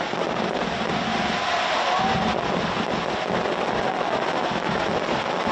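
Fireworks display going off: rapid crackling and popping over a steady hiss.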